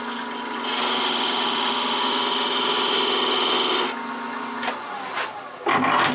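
Wood lathe running while a narrow turning tool cuts a groove into the spinning wooden box, with a loud scraping hiss for about three seconds as shavings come off. Near the end the lathe's hum drops in pitch as it winds down.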